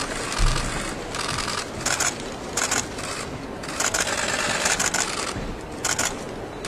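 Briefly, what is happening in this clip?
Many camera shutters firing in rapid bursts from a pack of press photographers.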